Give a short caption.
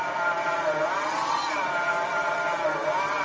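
Small electric motor of a belt-driven drilling head whining as a 4.3 mm drill bit cuts a hole through a small steel collar. The whine dips in pitch several times as the bit bites.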